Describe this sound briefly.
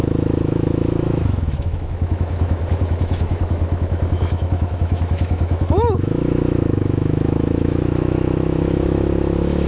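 Yamaha Raptor 700 ATV's single-cylinder four-stroke engine running under changing throttle while riding, its pitch shifting as the rider rolls on and off the gas.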